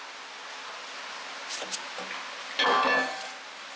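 A steel hitch plate being shifted on a steel welding table: a faint tick just before two seconds in, then a brief metallic scrape and clink a little before three seconds in, over low room hiss.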